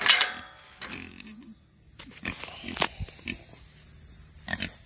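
Pigs grunting in short, scattered grunts, with a brief metal clatter from the gate latch at the start.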